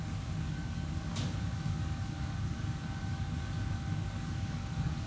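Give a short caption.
Steady mechanical hum of kitchen machinery.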